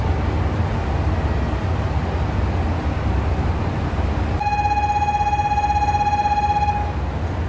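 JR Shikoku 2700 series diesel multiple unit idling, a steady low engine rumble. About four and a half seconds in, a single steady pitched signal tone sounds for about two and a half seconds and cuts off sharply.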